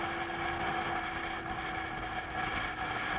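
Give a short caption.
Motorcycle engine running as the bike rides along at road speed.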